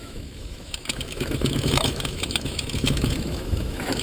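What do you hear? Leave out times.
Mountain bike descending a dirt downhill trail at speed: tyres crunching over loose dirt and the bike rattling and clattering over bumps, with wind rushing on the microphone.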